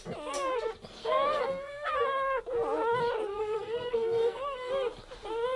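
Newborn Weimaraner puppy crying: a string of high, wavering squeals and whines that rise and fall in pitch, with short breaks, tailing off near the end.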